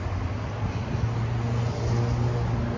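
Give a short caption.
City street traffic, a steady rumble of passing vehicles.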